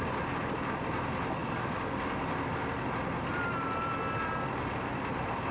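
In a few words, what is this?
boat engine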